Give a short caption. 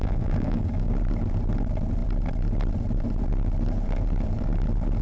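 Engineless gravity soapbox cart coasting and picking up speed down a tarmac road: a loud, steady rumble of its wheels on the asphalt, with short knocks and rattles from the cart over the bumps.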